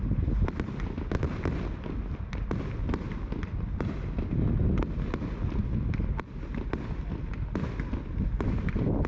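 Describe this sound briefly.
Fireworks display: shells bursting in many sharp bangs and crackles, irregular and overlapping.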